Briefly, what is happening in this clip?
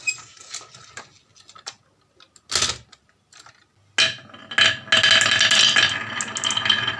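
Light clicks of a toy truck being handled.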